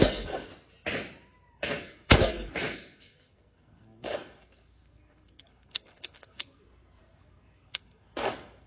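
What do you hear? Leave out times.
Pistol shots at an outdoor range.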